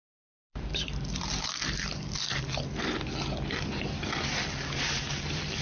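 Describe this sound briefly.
Close-up eating sounds of beef Wellington: crisp puff pastry crunching under the teeth and wet chewing of the well-done beef inside.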